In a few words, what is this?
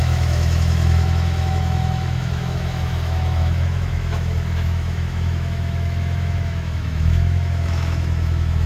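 tractor engine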